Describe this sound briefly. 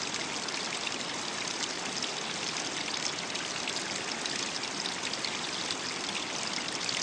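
Running water of a stream, trickling and splashing steadily without a break.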